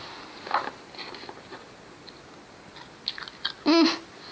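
Biting into and chewing a very hard, filled bubble gum: a few scattered small crunches and mouth clicks, with a short hummed vocal sound about four seconds in.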